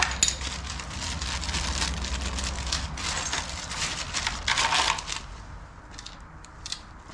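Clinking and rattling of small metal hardware being handled: a bolt, washers and a socket, with a brighter ringing clink about four and a half seconds in. A low hum runs underneath and stops about halfway through.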